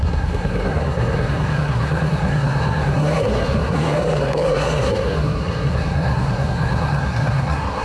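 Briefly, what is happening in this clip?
A Yamaha V Star 950's air-cooled V-twin idles steadily just after starting.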